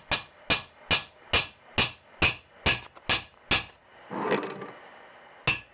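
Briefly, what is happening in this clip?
Hammer blows on a heated cast-iron Triumph T120 cylinder barrel, striking to drive out a stuck part. A few scattered knocks come first.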